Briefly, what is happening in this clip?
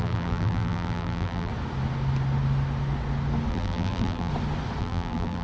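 Street traffic on a city avenue: a steady wash of tyre and engine noise.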